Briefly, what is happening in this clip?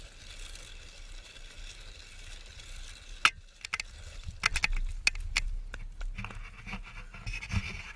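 Wheels of a downhill board rolling and scraping over a loose dirt trail, with sharp knocks and clicks as it runs over bumps, under a low rumble of wind on the microphone.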